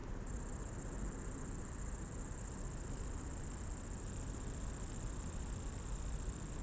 Berlin Buch, Lietzengraben - cricket and high voltage
Berlin Buch, Lietzengraben ditch, summer night, warm and humid, electric crackling from high voltage line and a cricket nearby. Autobahn noise from afar.
(Sony PCM D50, Primo EM172)
Deutschland